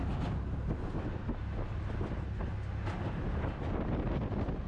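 Tuk-tuk (auto-rickshaw) engine running steadily while it drives along the road, heard from the passenger seat, with road noise and wind buffeting the microphone.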